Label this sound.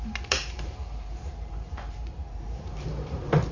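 knock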